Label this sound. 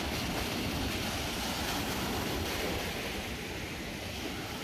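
ocean waves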